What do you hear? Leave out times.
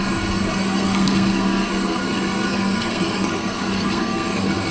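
Fidget spinners whirring on a glass tabletop: a steady low hum over a hiss.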